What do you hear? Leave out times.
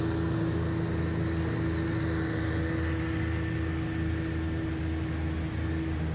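40 hp Evinrude outboard motor running under way at a steady speed, its pitch holding level with no change of throttle.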